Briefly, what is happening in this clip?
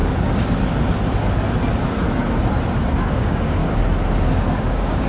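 Steady roar of busy city street traffic, with city buses among the vehicles.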